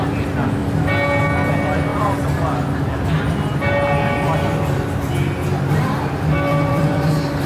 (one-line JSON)
{"title": "St. Mary's Butts, Reading, UK - Busker and bell", "date": "2011-05-21 15:59:00", "description": "This is the sound of a busker playing slide guitar with a cigarette lighter used as a sort of slide. You can also hear the bell of St. Mary's Church letting us know it's 4pm. Recorded with Naiant X-X omni directional microphones.", "latitude": "51.45", "longitude": "-0.97", "altitude": "48", "timezone": "Europe/London"}